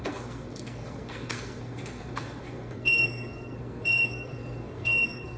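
Portable walking-pad treadmill's control unit beeping four times, short high beeps about a second apart in the second half, over a low steady hum and a few light clicks.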